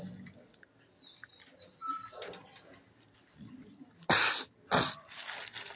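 A dog making two short, loud, noisy sounds about half a second apart, a little over four seconds in, over faint background sound.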